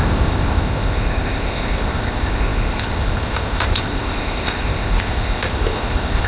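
A few light plastic clicks and knocks, the clearest about four seconds in, as a perforated inner bucket is raised by its handle out of a plastic bucket of acid, over a faint steady outdoor background.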